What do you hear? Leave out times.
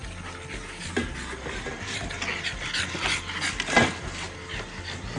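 Lit charcoal crackling and popping in a round grill, a dense run of small crackles with a few louder knocks.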